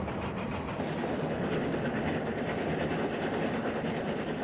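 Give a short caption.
JNR class C62 steam locomotive running at speed, heard from on board.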